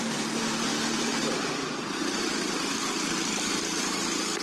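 Steady outdoor background noise, like distant engine noise, with a faint hum that fades out in the first second or so and a single sharp click near the end.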